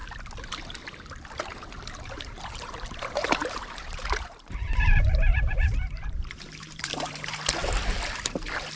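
Gusts of wind rumbling on the microphone, with small splashes and water lapping against shore rocks. About four and a half seconds in, a baitcasting reel is wound for a second or so.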